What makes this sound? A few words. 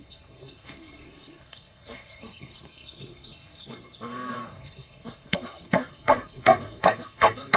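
wood knocking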